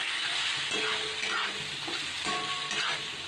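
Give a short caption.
Chopped tomatoes sizzling in hot oil in a metal kadai, with a metal spatula scraping and knocking against the pan in quick, irregular strokes as the masala is stirred and fried.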